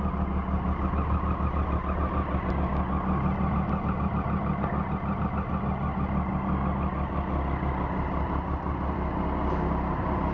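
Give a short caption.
Triumph Daytona 675 inline three-cylinder engine idling steadily.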